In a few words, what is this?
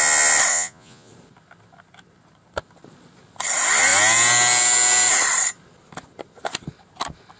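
fabric shaver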